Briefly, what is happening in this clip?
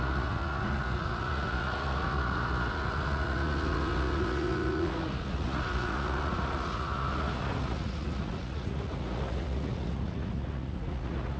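Yamaha R15 V3's 155 cc single-cylinder four-stroke engine pulling hard in third gear, its pitch rising steadily.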